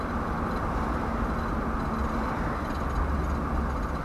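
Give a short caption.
Steady road and engine noise heard from inside a moving vehicle's cabin.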